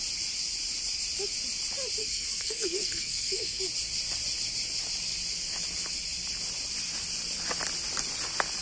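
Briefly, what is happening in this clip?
Steady, high-pitched chorus of insects chirring without a break.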